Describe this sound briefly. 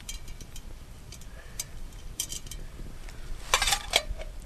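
Small wood fire of twigs crackling and popping in a folding steel Bushbox stove, with a few sharper metallic clinks of a steel cook pot.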